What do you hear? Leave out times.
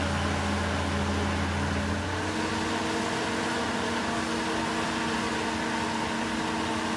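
Boatyard travel lift's engine and hydraulics running with a steady hum.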